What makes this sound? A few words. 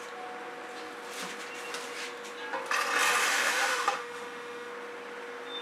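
room tone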